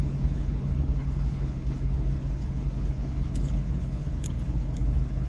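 Car engine running with a steady low hum heard inside the cabin, with a few faint taps.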